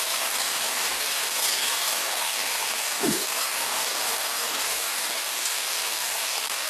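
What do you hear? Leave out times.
Heavy rain falling steadily in a downpour, an even hiss of drops on the ground and foliage.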